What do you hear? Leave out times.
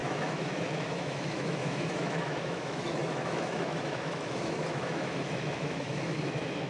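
A train passing close by, wheels clacking over the rail joints under a steady low hum.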